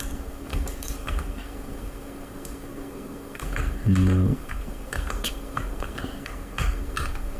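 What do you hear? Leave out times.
Typing on a computer keyboard: two runs of quick keystrokes with a short lull between them, over a faint steady hum.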